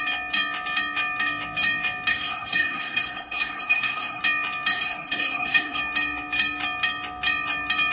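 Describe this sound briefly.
Two electric level-crossing warning bells ringing continuously with a fast, even metallic ring, sounding while the crossing's red lights are on to warn of an approaching train.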